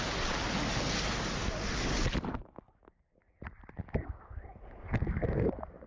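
Wind blasting the microphone over rushing sea water beside a moving boat, cutting off abruptly about two and a half seconds in. After that, duller splashing with irregular knocks of wind on the microphone and faint voices near the end.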